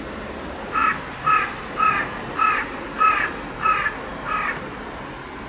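A crow cawing seven times in a steady series, about one caw every 0.6 seconds, the last one fainter.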